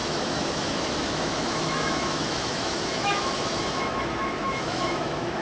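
Articulated tram approaching along street rails over steady street noise. From about two seconds in, faint steady high tones from the tram come through, with a short tone just past three seconds.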